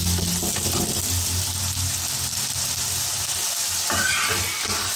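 Stuffed paneer paratha frying in desi ghee on a flat tawa: steady sizzling.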